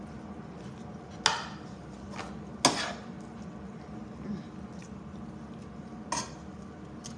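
A metal spatula clinking against a cooking pan a few times, with sharp knocks, the loudest about two and a half seconds in.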